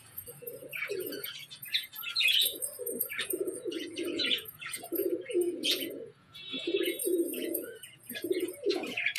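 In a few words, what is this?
dove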